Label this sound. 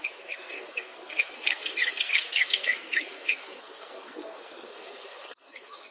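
insects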